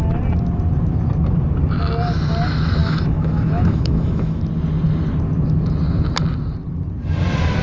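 Road and engine noise inside a moving taxi's cabin: a steady low rumble with faint voices over it. Near the end it breaks off and gives way to a brighter indoor hubbub.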